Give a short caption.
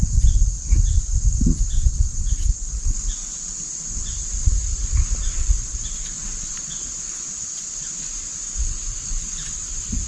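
Steady chorus of insects: a continuous high drone with faint rapid ticking beneath it, over intermittent low rumbles.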